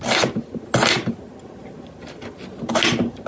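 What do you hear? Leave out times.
Kitchen knife slicing through eggplant on a wooden cutting board: several separate cuts.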